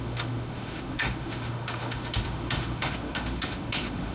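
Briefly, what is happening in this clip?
Irregular light clicks and ticks as a small plastic capsule of star-shaped confetti is shaken and tapped over a metal tray, the tiny pieces landing on the metal. The clicking comes in loose clusters.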